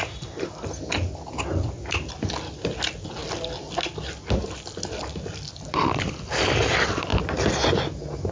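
Close-miked chewing of a mouthful of rice and pork gravy, with many short wet mouth clicks and smacks. About six seconds in comes a louder, noisier stretch of about two seconds.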